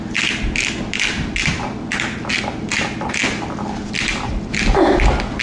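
Kroger Private Selection Steakhouse Grinder, a bottle-top seasoning grinder, twisted over and over, each turn a short gritty crunch as peppercorns, garlic and salt are ground, about two to three turns a second.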